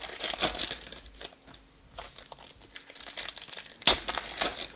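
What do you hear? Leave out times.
Plastic trading-card pack wrappers crinkling and tearing in irregular bursts as packs are ripped open and emptied, with a few sharp clicks.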